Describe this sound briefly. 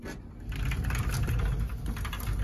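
Curtain fabric rustling against the phone's microphone: two muffled, rumbling swells of rubbing noise.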